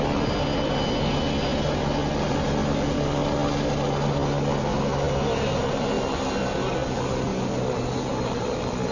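Police helicopter on the ground with its turbine engine and rotor running; the high turbine whine drops in pitch partway through as it winds down after landing.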